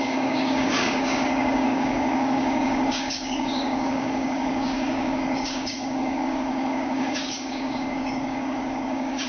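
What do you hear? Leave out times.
Pneumatic ring gun firing sharp metallic clicks, often two in quick succession, as it clips galvanized wire cage panels together.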